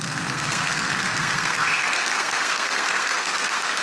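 A large audience applauding, many hands clapping together; the applause swells up quickly at the start and then holds steady.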